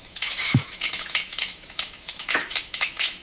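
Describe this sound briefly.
Tempering spluttering in hot oil in a kadai: mustard seeds and dal crackling with irregular sharp pops.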